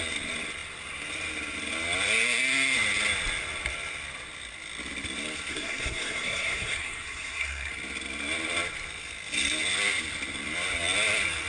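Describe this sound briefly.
Kawasaki KDX200 two-stroke single-cylinder trail bike engine revving up and dropping back over and over as the throttle is worked on a rocky trail.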